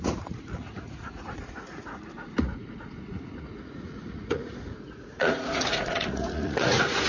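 Knocks of a boot and hand on the steel tailgate of a raised dump trailer. Then, a little past halfway, the load of crushed rock breaks loose and starts pouring out with a sudden rush, and it comes louder again near the end.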